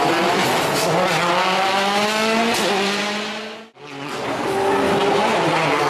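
Citroën DS3 WRC rally cars' turbocharged four-cylinder engines accelerating hard, the engine note climbing in pitch through the gears. The sound dips out about three and a half seconds in and comes back as a second car accelerates the same way.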